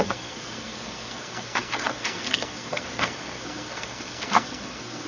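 Iron weight plates and their hanger knocking and clinking as the load is hung from a reinforced concrete beam: a handful of sharp knocks, loudest about four and a half seconds in, over a steady low hum.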